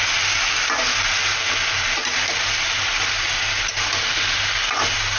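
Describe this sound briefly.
Vegetables sizzling in oil in a metal kadai as they are stir-fried, a metal spatula scraping against the pan now and then through a steady frying hiss.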